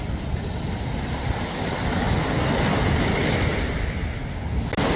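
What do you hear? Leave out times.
Small waves breaking and washing up a sandy beach.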